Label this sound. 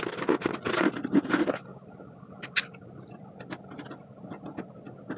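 plastic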